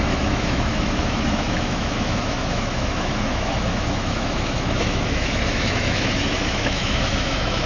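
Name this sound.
fire engine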